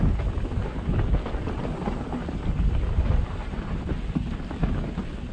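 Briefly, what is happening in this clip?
Mountain bike rolling fast down a dirt singletrack: wind buffeting the action camera's microphone over a steady rumble of tyres on the trail and a constant rattle of small knocks from the bike.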